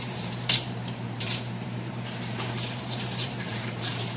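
Kitchen tongs flipping raw fish fillets on aluminium foil: a sharp click of the tongs under a second in, then several soft rustles of the foil as the fillets are lifted and laid down.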